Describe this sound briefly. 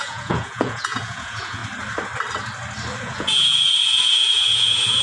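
Light metal clinks and scrapes of a spanner working the handle nut on an aluminium pressure cooker lid.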